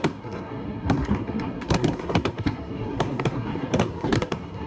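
Barrage of aerial firework shells bursting, many sharp booms in quick clusters over a constant rumble, thinning out briefly shortly before the end and then a last tight cluster.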